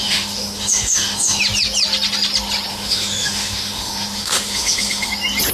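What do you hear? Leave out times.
Wild birds chirping and calling in a busy chorus of short, quick down-sliding notes over a steady low hum.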